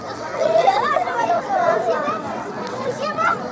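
Children chattering in a group, several high voices talking over one another with no single clear speaker.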